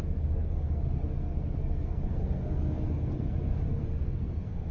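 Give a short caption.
Steady low rumble of a bus's engine and tyres heard from inside the passenger cabin while it drives, with the engine note drifting up and down.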